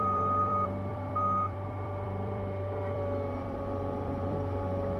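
Skid loader engine running steadily with a constant whine, its backup alarm beeping twice near the start as it reverses.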